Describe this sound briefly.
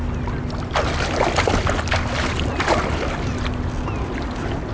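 Water lapping around a kayak with a steady low rumble of wind.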